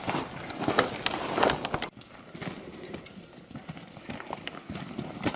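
Footsteps of several hikers crunching over loose rock and gravel in an irregular walking rhythm. They are close and louder for about two seconds, then drop suddenly to fainter steps.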